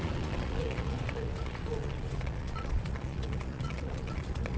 Suffex Green Lane, GA - Water Dripping After Downpour
A recording made on a gloomy, miserable day. You can hear water dripping from the roof of the apartment and dripping into a large puddle near a rain gutter. Some of the water also hits a metal container kept near the side of the house, which produces a characteristic "clink" sound. Recorded on a patio with Tascam Dr-22WL.